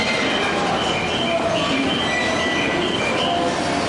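Tōkaidō Line electric commuter train braking to a halt at the platform, with short high-pitched brake squeals recurring over its rumble as it slows.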